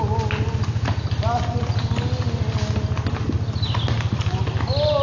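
Horses' hooves clopping irregularly as several horses walk along a dirt path, with a person's voice heard at times and a few short bird chirps near the end.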